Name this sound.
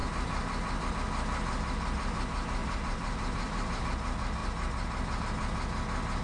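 wheel loader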